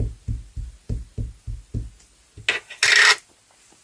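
Small ink pad dabbed repeatedly onto a clear stamp on an acrylic block to ink it: a series of soft, dull taps, about three a second, stopping a little after two seconds. About three seconds in, there is a brief, louder scuff.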